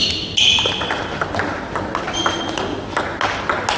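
Table tennis ball bouncing on a hard surface: three sharp pings with short ringing tails in the first second, followed by fainter scattered ticks.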